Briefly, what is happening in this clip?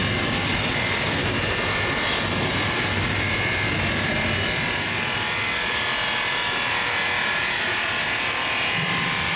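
Steady noise of workshop machinery with faint whining tones.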